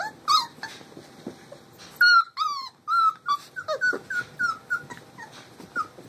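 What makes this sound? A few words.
puppy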